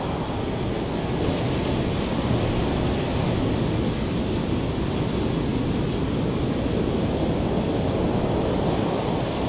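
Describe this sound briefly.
Ocean surf on a sandy beach.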